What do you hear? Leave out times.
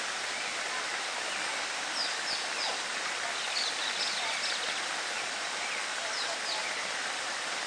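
Steady rainforest ambience, an even hiss, with short high bird chirps in clusters of two or three that come several times. No howling is heard.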